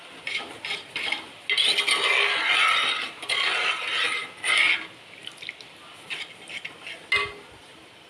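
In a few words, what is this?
spoon stirring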